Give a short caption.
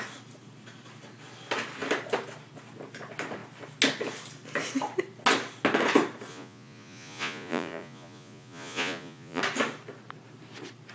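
A dog rummaging through a toy box, toys knocking and scuffing against each other in irregular clusters.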